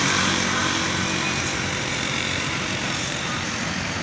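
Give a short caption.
Street traffic.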